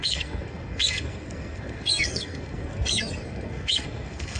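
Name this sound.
otter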